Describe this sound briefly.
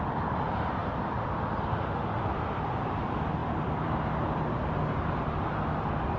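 Steady rumble of distant road traffic.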